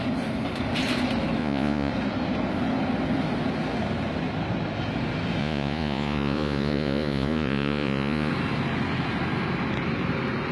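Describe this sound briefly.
Hidromek 300LC crawler excavator running steadily, its diesel engine and hydraulics working as it digs and loads earth into a tipper trailer.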